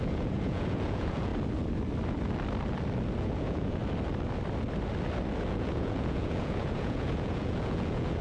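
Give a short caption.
Yamaha MT-07's parallel-twin engine running at a steady cruise under heavy wind rush on the microphone.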